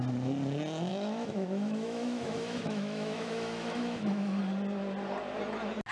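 Rally car engine at full effort on a special stage: the revs drop briefly as it brakes into a bend, then climb hard under acceleration and hold high and steady, with a short lift a little before the end. The sound cuts off abruptly near the end.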